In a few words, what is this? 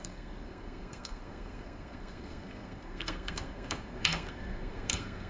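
computer keyboard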